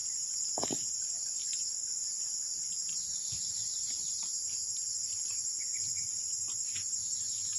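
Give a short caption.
Steady high-pitched chorus of insects trilling.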